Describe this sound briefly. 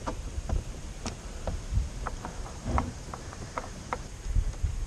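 Scattered light clicks and taps of a wire and plastic trim being handled as the wire is fed along the edge of an engine bay.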